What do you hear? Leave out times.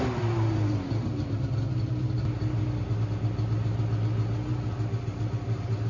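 Polaris RMK Pro snowmobile's two-stroke engine revving up and down several times.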